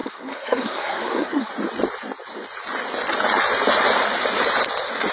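Fish thrashing and splashing in a cast net as it is dragged through shallow water onto the beach, a busy irregular splashing that grows louder about halfway through.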